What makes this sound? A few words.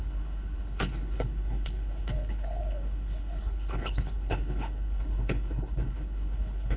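dome light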